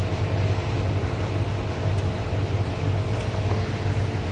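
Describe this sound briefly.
Drain jetting machine running steadily with a low, constant hum while its hose jets water through a drain line.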